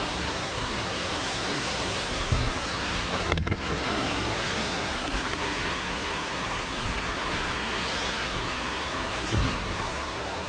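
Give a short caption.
Steady rushing of a waterfall.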